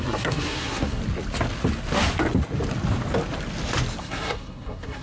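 Steady low rumble of wind and water around an open fishing boat, with scattered clicks and knocks on deck, and a louder rushing hiss about two seconds in.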